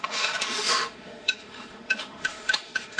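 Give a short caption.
Wooden chopsticks clicking and scraping against a bowl as rice is stirred and shovelled in, in quick irregular clicks.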